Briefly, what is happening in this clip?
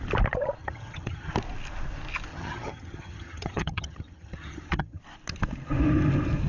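Water sloshing and gurgling as heard underwater around a swimming diver.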